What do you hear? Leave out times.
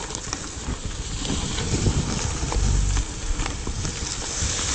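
Bicycle rolling over a rough off-road forest trail: tyre noise on dirt and gravel with irregular small rattles and knocks from the bike, and wind rumbling on the clip-on microphone.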